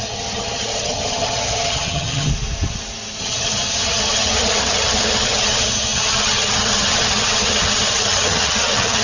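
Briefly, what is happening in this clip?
Hexacopter's six electric motors and propellers buzzing in flight, the pitch wavering up and down with throttle changes.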